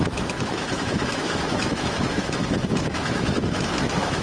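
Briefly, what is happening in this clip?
Strong wind buffeting the camera microphone aboard a small sailboat under sail, an irregular gusty rush loudest in the low end.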